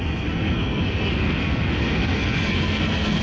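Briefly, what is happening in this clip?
Mack semi-truck running along the road, a steady engine-and-road rumble that grows louder.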